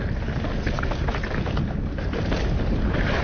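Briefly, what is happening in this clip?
A mountain bike riding downhill over rock slabs and dirt singletrack: wind buffeting the camera microphone, with the tyres and bike rattling over the rock.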